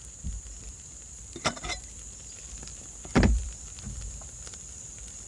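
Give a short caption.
Steady high-pitched chorus of crickets and other insects, with scattered knocks and clicks.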